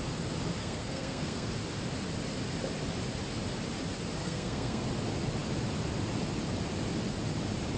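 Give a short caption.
Mountain stream cascading over boulders and small waterfalls in a narrow limestone gorge.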